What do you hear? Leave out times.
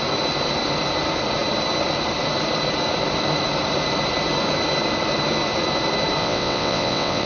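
Steady whine and rumble of an aircraft gas turbine running at the aircraft, with high steady whistling tones over the rumble.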